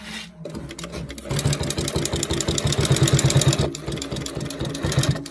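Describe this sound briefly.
Durkopp Adler 867 industrial sewing machine stitching fabric in two runs: fast and rhythmic.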